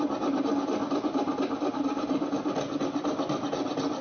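Coping saw rasping back and forth by hand through a deer antler and wood whistle body, cutting an angled notch down toward the brass tube inside. A steady low hum runs underneath.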